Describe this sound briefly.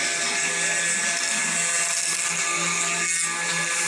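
Desktop CNC engraving router milling a wooden plaque.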